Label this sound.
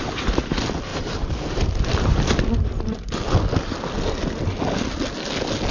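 packaging rustle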